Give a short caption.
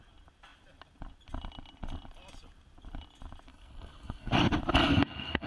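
Cycle rickshaw rolling along a street, its frame knocking and rattling irregularly over the road.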